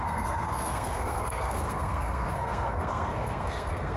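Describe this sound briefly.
Steady outdoor background noise with a low rumble, and a few faint, brief high bird chirps scattered through it.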